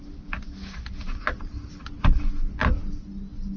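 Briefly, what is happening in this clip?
Irregular light clicks and knocks of a flathead screwdriver working at a car's plastic centre console trim to pry it up.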